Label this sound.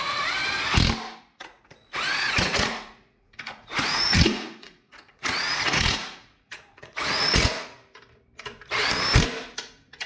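impact wrench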